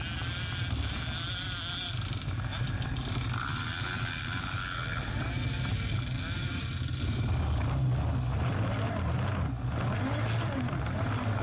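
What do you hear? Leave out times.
Quad bike (ATV) engines revving with a wavering pitch.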